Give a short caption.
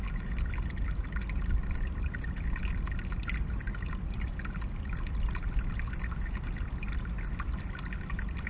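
Small forest stream trickling steadily over stones, with a low steady rumble underneath.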